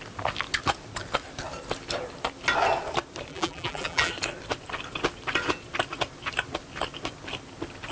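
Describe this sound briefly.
Close-miked eating of ramen noodles and sausage stew: several loud slurps between long stretches of wet chewing with many small clicks, and chopsticks scraping and tapping on the pot and bowl.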